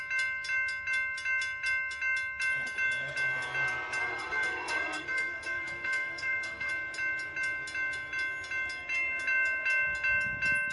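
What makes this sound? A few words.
crossing bell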